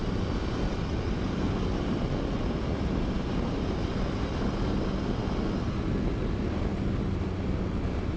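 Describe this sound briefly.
Suzuki GSX-R750 inline-four engine cruising steadily at highway speed under heavy wind noise.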